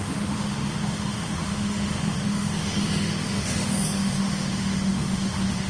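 Steady low mechanical hum under an even wash of noise, with a brief hiss about two and a half seconds in.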